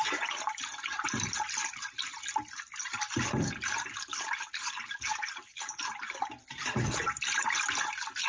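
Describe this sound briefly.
Water sloshing and splashing in a stainless steel pot as a wire whisk stirs in red jelly powder, with irregular dull knocks against the pot.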